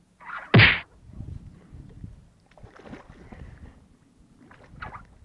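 A long fishing pole swished hard through the air in a strike: one loud, sharp swish about half a second in. Quieter rustling and knocking of handling follow.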